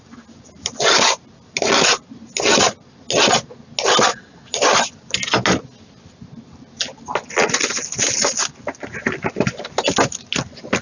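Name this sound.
cardboard box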